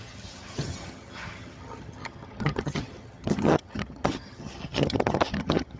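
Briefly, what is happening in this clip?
Scattered knocks, clicks and rustling from handling a candle warmer lamp: its plug pushed into a wall outlet and its cord and in-line switch moved about on a stone countertop.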